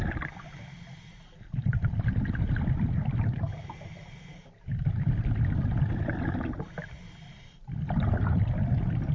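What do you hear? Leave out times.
Scuba diver breathing underwater through a regulator.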